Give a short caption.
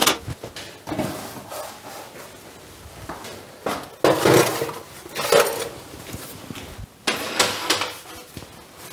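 Steel offcuts and profile pieces being set down and pushed onto sheet-steel shelves: irregular metallic clanks and clinks, some ringing briefly.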